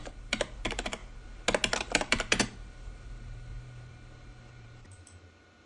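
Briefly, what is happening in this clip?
Typing on a desktop computer keyboard.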